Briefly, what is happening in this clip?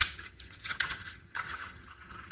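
Scissors cutting through a sheet of paper in a series of irregular snips, cutting off a long paper strip.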